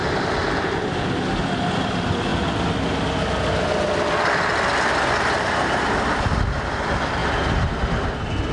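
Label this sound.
truck engine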